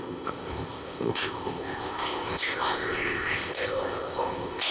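A person biting into and chewing a green chili close to the microphone: quiet, wet mouth smacks, five of them about a second apart.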